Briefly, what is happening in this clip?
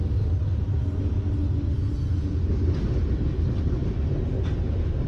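Freight train of tank cars and covered hoppers rolling past close by, a steady loud rumble of steel wheels on the rails.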